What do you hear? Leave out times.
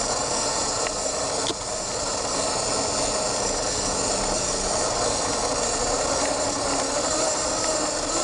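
Motorcycle engine heard from a camera mounted on the bike.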